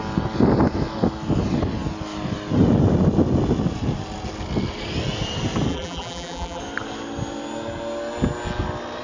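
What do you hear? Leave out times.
Engine of a Thunder Tiger radio-controlled model warbird, running steadily as the plane flies overhead.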